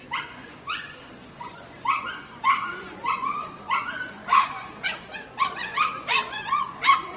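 A dog barking in a long string of short, high yips, about two to three a second, coming faster after the first couple of seconds.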